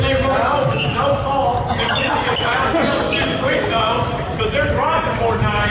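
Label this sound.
basketball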